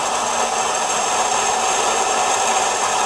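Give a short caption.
Small bench drill running, its 2.7 mm bit drilling the wrist-pin hole through a cast-iron model-engine piston.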